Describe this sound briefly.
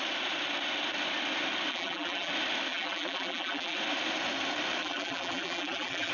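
Shortwave radio receiver audio from an AM broadcast on 6085 kHz: a steady hiss of static that slowly grows louder.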